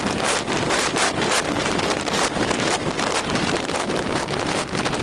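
Wind buffeting the microphone of a boat running at high speed, in irregular gusty blasts, with the 1975 Mercury 1500 inline-six two-stroke outboard running at full throttle buried underneath.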